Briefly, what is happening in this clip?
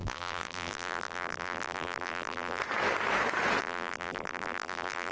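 Audience applauding in a church.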